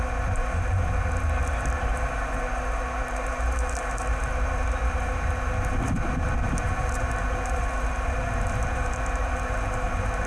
Antalieptė, Lithuania, study of a pole
old metallic pole near hydroelectric ppower station. recorded with contact microphones and diy electromagnetic listening antenna Priezor